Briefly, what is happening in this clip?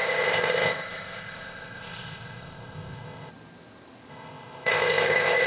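Western Electric 302 rotary telephone's bells ringing on a ring cycle sent from a test analyzer.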